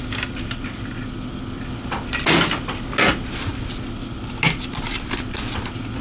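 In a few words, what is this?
card holder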